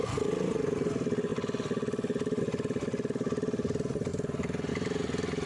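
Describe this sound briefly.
Honda Dio scooter's single-cylinder engine idling with rapid, even exhaust pulses, its stock silencer modified by taking out a nut so that it sounds like a Royal Enfield Bullet.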